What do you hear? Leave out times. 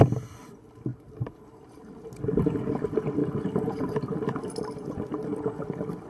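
Scuba breathing heard underwater through a regulator.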